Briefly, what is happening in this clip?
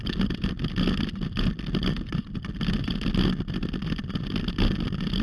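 Loud steady rush of wind buffeting the microphone of a camera on a dog-drawn rig moving fast along a dirt trail, with the rumble of its wheels rolling over the ground.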